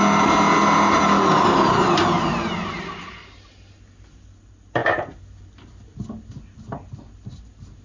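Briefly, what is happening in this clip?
Ankarsrum 6230 stand mixer running steadily as it kneads bread dough, a motor whine with several fixed pitches.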